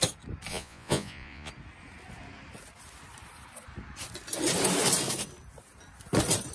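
Bagged engine-kit parts and a chrome exhaust pipe being handled and set down on a plastic folding table: several sharp clicks and clunks, a noisy rustling, sliding rush about four and a half seconds in, and a heavier thump near the end.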